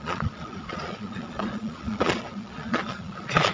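Footsteps crunching on a steep trail of loose dirt and gravel, about one step every two-thirds of a second, with a faint steady hum underneath.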